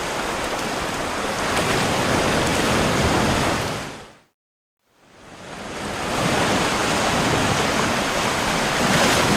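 Ocean surf: two long swells of washing wave noise, each rising and fading away over about five seconds, with a brief silence between them near the middle.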